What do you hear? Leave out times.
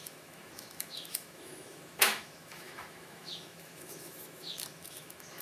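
Small scattered metallic clicks of a hook pick and tension wrench working the pins of a TESA TK6 pin-tumbler cylinder.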